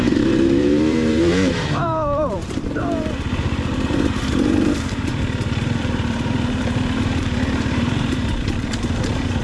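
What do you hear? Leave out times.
Off-road motorcycle engine running under way, its pitch rising and falling with the throttle.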